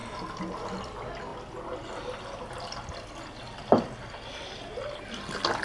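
Coolant water poured from a plastic bottle into a generator radiator's filler neck, a steady trickling stream, with one sharp knock about three and a half seconds in.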